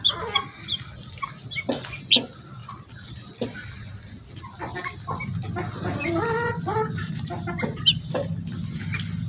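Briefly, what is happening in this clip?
Guinea fowl clucking and giving short calls while they feed, with scattered short clicks throughout.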